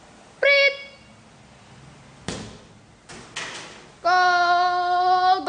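A child's short high yell, then a football kicked hard on a tiled floor with one sharp thud and two smaller knocks as it strikes and bounces, then a child's long, loud, high-pitched held shout that wavers near the end.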